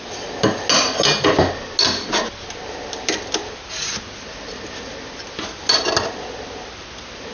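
Flat steel bar stock (15N20 and 1084 knife steel) clacking sharply a few times, about half a second in, as the bars are handled and set against each other on the workbench, with another knock about five and a half seconds in. Between the knocks a marker pen rubs and scratches across the steel as a cut line is drawn.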